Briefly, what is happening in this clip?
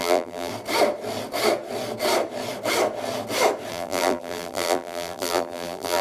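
Rip-filed handsaw crosscutting a softwood board.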